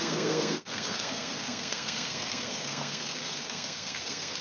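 Rainwater pouring through the subway station ceiling onto the platform and track bed: a steady hiss of falling water. It cuts out sharply for a moment about a second in, then resumes unchanged.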